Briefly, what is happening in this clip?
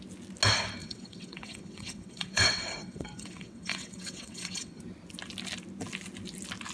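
A spatula stirring shredded chicken and mayonnaise dressing in a glass mixing bowl.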